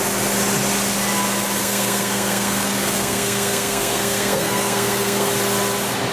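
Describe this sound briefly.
Steady running noise of machine-shop machinery.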